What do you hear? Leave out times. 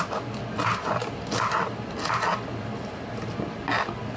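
Serrated kitchen knife cutting green bell pepper on a wooden cutting board.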